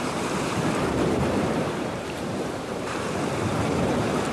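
Sea waves and wind: a steady rushing noise that swells a little about a second in and again near the end.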